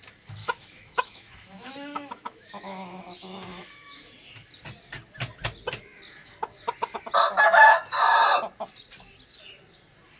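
Bantam chickens clucking, with scattered sharp taps. About seven seconds in comes a loud call in two parts, the loudest sound.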